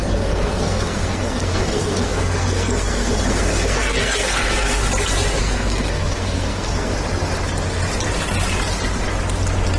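Rainwater running and trickling over steady rain on the street, with a swell of louder hiss about four seconds in that fades again.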